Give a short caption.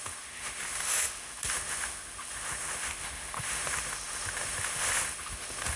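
Shallow woodland stream running and trickling over stones, with a few sharp clicks.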